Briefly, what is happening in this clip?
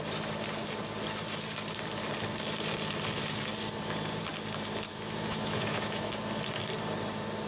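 High-pressure water jet from a Warthog hydrojetting nozzle blasting through a clear 4-inch pipe, a steady hiss as it washes out the blockage, over a steady mechanical hum.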